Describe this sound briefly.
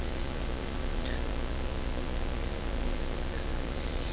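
Steady electrical mains hum with many evenly spaced overtones, with a few faint clicks here and there.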